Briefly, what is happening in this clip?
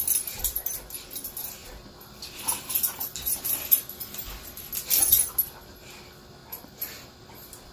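A cane corso and a puppy play-fighting, mouth to mouth.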